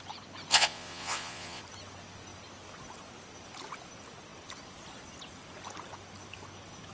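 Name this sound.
keyboard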